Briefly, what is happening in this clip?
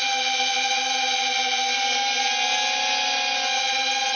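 Small quadcopter's brushless motors and 3.5-inch propellers whining steadily in flight, several held tones that waver slightly in pitch.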